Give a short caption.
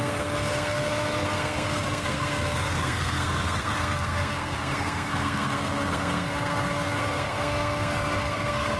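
Corded electric chainsaw running at a steady speed while its chain cuts through the body of a Mekong giant catfish: an even motor hum with a few steady tones over the hiss of the chain.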